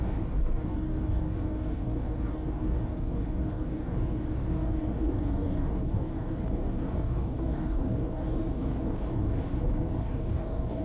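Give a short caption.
Suzuki Jimny on the move at a steady cruise: engine drone and road rumble.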